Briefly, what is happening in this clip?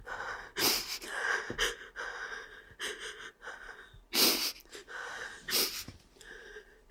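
A person breathing in irregular, audible breaths and gasps.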